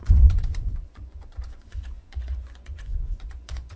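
Computer keyboard typing in irregular keystrokes, with a low thump about a third of a second in.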